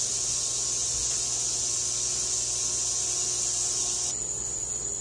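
Benchtop ultrasonic cleaner running with a steady high-pitched hiss over a faint low hum, a shotgun receiver in its tank resting metal on metal on the bottom. About four seconds in the sound drops abruptly to a quieter, thinner hiss.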